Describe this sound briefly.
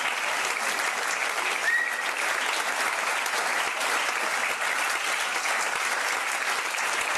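Audience applauding steadily, a dense, even clapping that holds throughout.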